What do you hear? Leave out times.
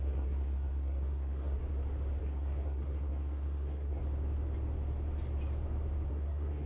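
A MAN 4x4 truck's diesel engine running steadily while driving, heard as a loud, even low drone with road noise.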